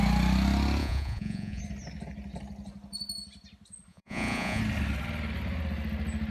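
Bajaj Pulsar motorcycle's single-cylinder engine running and fading away over a few seconds as it rides off, with a few bird chirps in the quieter stretch. After an abrupt cut about three and a half seconds in, the engine is heard running steadily up close again.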